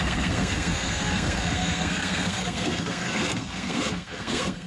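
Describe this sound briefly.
Electric drum drain auger running as its cable works into a kitchen sink drain line plugged with grease. The motor runs steadily.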